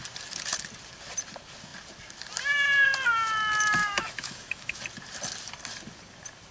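Stranded cat meowing: one long, drawn-out meow about two and a half seconds in that slowly falls in pitch, with the tail of another meow at the start and another starting at the end. Scattered light clicks between the calls.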